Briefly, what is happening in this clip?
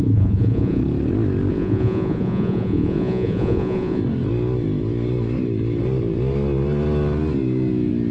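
Small four-stroke single-cylinder engine of an SSR pit bike, heard from on the bike, revving up and dropping back again and again as it is ridden around a dirt track.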